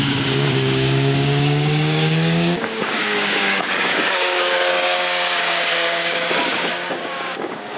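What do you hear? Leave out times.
Racing superbike engine at full race pace. The pitch falls as it slows for bends and climbs as it accelerates out, again and again. The sound breaks off and jumps several times.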